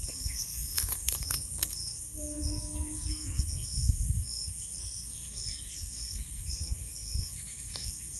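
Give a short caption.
Outdoor insect chorus, cricket-like.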